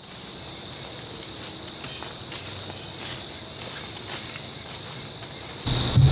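Insects chirring in the woods, a steady high-pitched drone with faint scattered ticks. About five and a half seconds in it all gets louder and a low thump follows.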